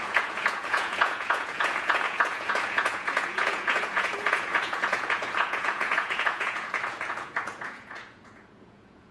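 Audience applauding: a dense patter of many hands clapping that fades and stops about eight and a half seconds in.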